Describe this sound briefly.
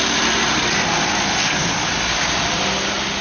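Volkswagen Transporter ambulance's engine running at idle.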